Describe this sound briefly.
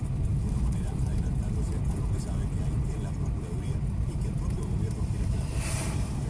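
Car cabin noise while driving downhill: a steady low rumble of engine and tyres on the road.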